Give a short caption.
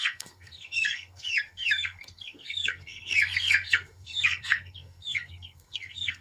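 A flock of 30-day-old Brahma chicks peeping and cheeping constantly as they feed, many short overlapping chirps. The chirping gets louder and busier past the midpoint.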